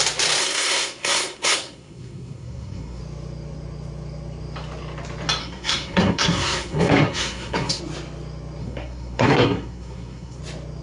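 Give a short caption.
Hand tools being worked on a motorcycle engine: scattered metal clicks and ratcheting over a low steady hum.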